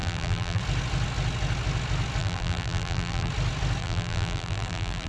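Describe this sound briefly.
A 40-year-old John Deere tractor's diesel engine running steadily at speed while turning a PTO dynamometer.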